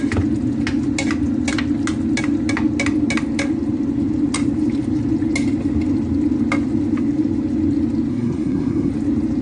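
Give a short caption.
A spatula stirring and spooning curry sauce over salmon pieces in a non-stick frying pan, knocking and scraping against the pan in runs of sharp clicks, over a steady low rushing noise.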